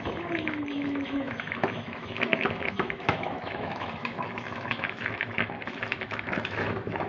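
Tapioca and meat biryani gravy boiling in a pot, with many small irregular pops and clicks of bubbling.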